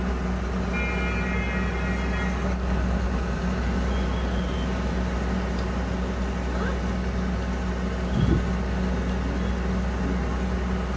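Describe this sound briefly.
A tanker truck's engine running steadily at idle.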